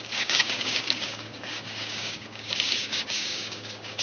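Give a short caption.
Caravan window trim being pushed by hand into the window frame's channel: scattered clicks and taps.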